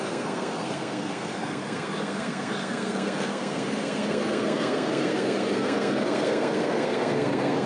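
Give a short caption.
Motor traffic running steadily in the background.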